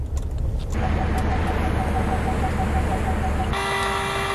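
Low steady road rumble inside a pickup truck's cab for about a second. Then, near the end, a steady pitched tone with overtones sets in and holds.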